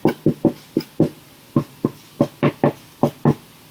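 Dry-erase marker writing on a whiteboard: a quick, irregular run of short separate strokes, about four a second.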